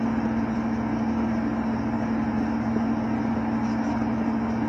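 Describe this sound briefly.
Steady room tone: a constant low hum under an even hiss, with a few faint ticks.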